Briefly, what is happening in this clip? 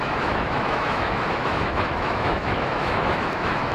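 Steady wind rush buffeting the microphone of a camera on a moving bicycle.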